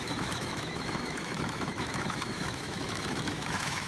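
Peg-Perego Polaris electric ride-on quad driving across loose dirt and gravel: a steady rough rattle and crunch from its hard plastic wheels and geared electric motor.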